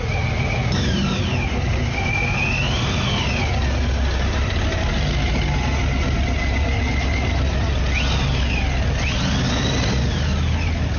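Steady deep rumble of slow-cruising classic car engines, loudest as a 1969 Chevrolet Chevelle SS's V8 rolls past past the middle. High whistles rising and falling in pitch cut in near the start and again past the middle.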